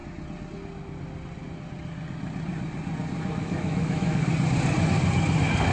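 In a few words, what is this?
passenger train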